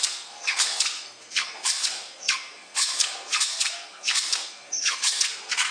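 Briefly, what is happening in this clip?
Dog playing with a small toy on a tile floor.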